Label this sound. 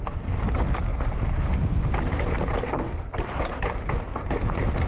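mountain bike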